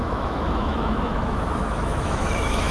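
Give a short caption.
City street traffic: engine and tyre noise of cars and trucks passing close by, growing steadily louder as a box truck goes past.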